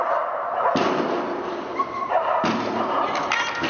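Welsh Springer Spaniel barking repeatedly while running an agility course, with two sudden thuds, about a second in and again midway.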